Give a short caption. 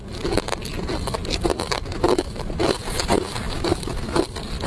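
Close-up crunching of crushed ice being bitten and chewed, in rapid crisp crunches, along with a metal spoon scraping and scooping ice in a plastic tub.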